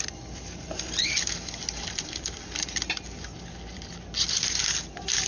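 Paper cupcake liners crinkling and rustling as they are handled and threaded onto a plastic straw, in short crackly spells at the start and again in the last second and a half, quieter in between.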